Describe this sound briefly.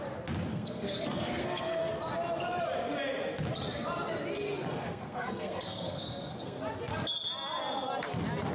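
Basketball game sounds in an echoing gym: the ball bouncing on the hardwood court and players' voices calling out.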